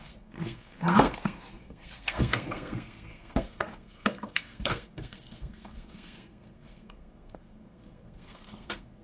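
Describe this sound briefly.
Sheets of paper being handled, rustled and slid against each other on a table.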